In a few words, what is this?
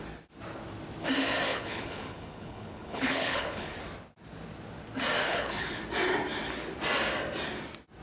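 breathing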